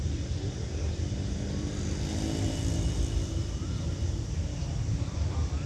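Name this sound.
engine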